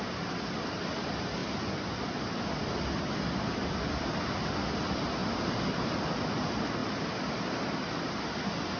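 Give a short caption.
Steady rushing noise of surf breaking along the beach, mixed with wind on the microphone.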